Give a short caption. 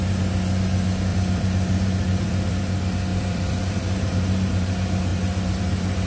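Leyland truck's 411 diesel engine running steadily under way, heard from inside the cab.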